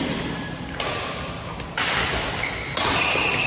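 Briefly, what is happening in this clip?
Badminton rackets striking the shuttlecock back and forth in a rally.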